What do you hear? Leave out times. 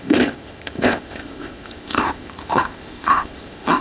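Close chewing of hard oat-flavoured Tongmildang whole-wheat protein chip sticks.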